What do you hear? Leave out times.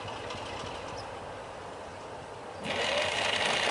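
Class 33 diesel-electric locomotive's Sulzer eight-cylinder engine running steadily at idle.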